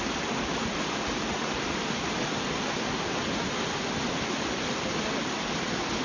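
Mountain waterfall cascading over rocks: a steady, even rush of water.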